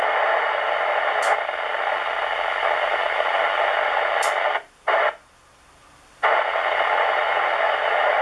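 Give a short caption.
Ham radio transceiver receiving a weak, fading 2 m FM echolink signal.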